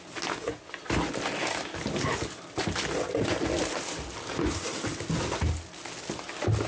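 Plastic bags and packaging rustling and crinkling as parts are lifted out of a cardboard box, with scattered light clicks and a couple of dull knocks near the end.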